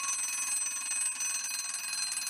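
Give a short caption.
Rhythm Space Age 51159 wind-up alarm clock's alarm bell going off.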